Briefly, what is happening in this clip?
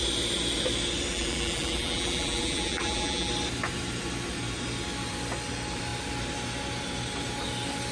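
TIG welding arc hissing steadily as a pipe joint is welded, with a few sharp ticks along the way.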